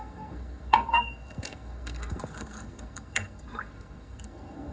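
Clinks of glass and metal as sugar, then cooking oil, is tipped from a glass into a steel saucepan of water. The loudest is a ringing clink about a second in, followed by scattered lighter clicks.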